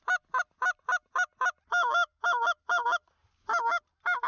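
Specklebelly (white-fronted goose) call blown in a fast run of short, high cackling notes imitating white-fronted geese. The notes come singly at first, then in quick doubles, with a short break about three seconds in.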